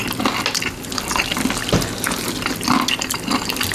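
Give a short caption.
Close-up eating sounds of fried chicken coated in spicy sauce: biting, chewing and wet mouth smacks, one after another.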